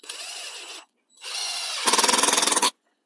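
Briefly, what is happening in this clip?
A cordless drill drives a screw through a stake into plastic bender board edging. It runs in two bursts.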